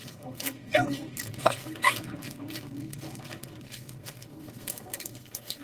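Scattered crinkles and rustles of a clear plastic sheet and cotton stuffing being handled, with a soft voice murmuring briefly.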